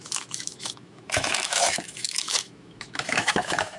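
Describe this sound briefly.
Foil wrappers of Bowman baseball card packs being torn open and crinkled by hand: a long run of crackly tearing and crinkling sounds with short pauses between them.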